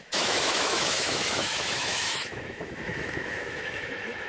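Fire extinguisher discharging in a loud, continuous hiss. It starts after a brief gap at the very beginning, then turns duller and quieter about halfway through.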